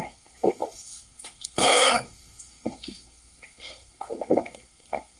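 A man swallowing a shot of liquor, then a short hissing breath about one and a half seconds in, followed by quiet gulps as he drinks a soda chaser from a glass bottle.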